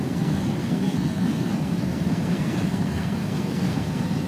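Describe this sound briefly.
Union Pacific freight train's autorack cars rolling past, a steady low rumble of steel wheels on the rails.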